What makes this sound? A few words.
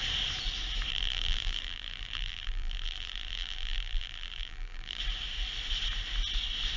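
skis on snow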